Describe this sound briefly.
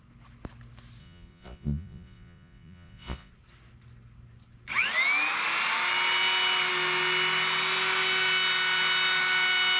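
Handheld electric router with a round-over bit cutting along a plywood edge. After a few handling clicks.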